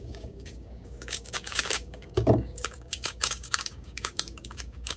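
Foil wrapper of a Pokémon booster pack crinkling and tearing as it is pulled open by hand, a run of sharp crackles. A brief murmur of voice about halfway through.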